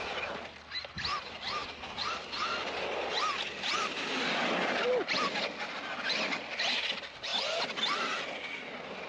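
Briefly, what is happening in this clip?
A brushless-converted Traxxas Rustler 4x4 RC truck driven hard on asphalt. High-pitched squealing and whine rise and fall in pitch with the throttle as the motor and tyres spin up and slide.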